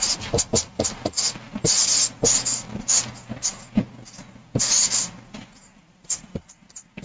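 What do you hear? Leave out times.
Felt-tip marker writing on a whiteboard: a quick run of short scratchy strokes.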